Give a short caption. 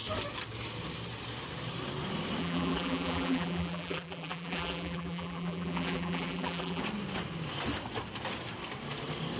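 Natural-gas automated side-loader garbage truck working its arm.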